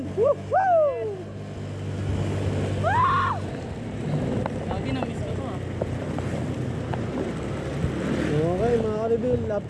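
Honda Click 125 scooter's single-cylinder engine running while riding, with road and wind noise; its steady low hum sinks under the noise about three and a half seconds in. A voice sings in long, gliding phrases at the start, near the middle and again near the end.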